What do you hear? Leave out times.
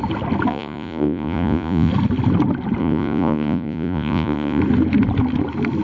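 Steady rushing and gurgling of water and bubbles heard through a submerged camera.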